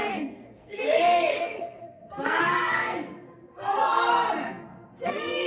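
A group of adults and children shouting together in unison: about five loud calls, evenly spaced about a second and a half apart.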